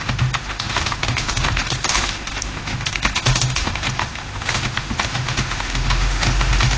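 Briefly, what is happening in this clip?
Computer keyboard being typed on quickly and continuously, a steady stream of key clicks as C++ code is written.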